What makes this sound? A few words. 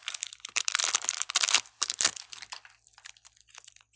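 plastic wrapper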